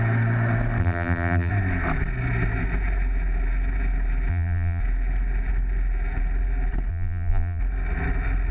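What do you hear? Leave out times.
Small two-stroke motorized-bicycle engine running under way.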